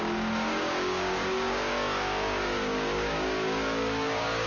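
Hilborn mechanically injected 302 small-block Chevrolet V8 running loud under load on an engine dyno, its pitch climbing steadily after the first second or so as the revs rise through a power pull. Heard from the control room through the test-cell glass.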